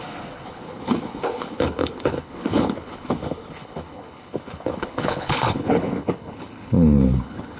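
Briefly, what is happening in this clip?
Plastic interior trim panel of a minivan's sliding door being handled and pressed back into place.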